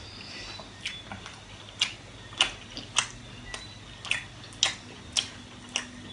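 Close-miked chewing of pepperoni pizza: a string of short, wet mouth clicks and smacks, irregular at about one or two a second.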